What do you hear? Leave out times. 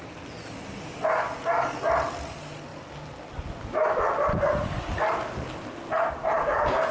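A dog barking repeatedly.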